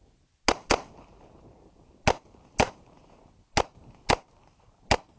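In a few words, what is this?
pistol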